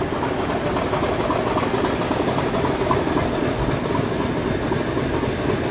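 Diesel locomotive engines running steadily, with one locomotive standing and another drawing slowly closer on the next track.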